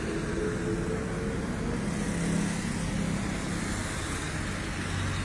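Street traffic: a motor vehicle passing on the road, a steady engine hum with tyre noise that swells around the middle.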